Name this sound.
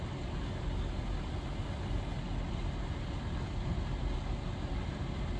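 tractor engine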